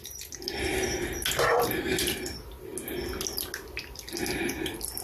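Soup broth being ladled out of a pot and poured over a bowl of rice and stew: faint sloshing and dripping of liquid, with a few small clicks of the ladle.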